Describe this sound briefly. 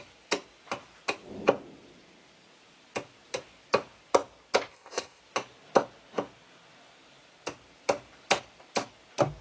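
Hammering.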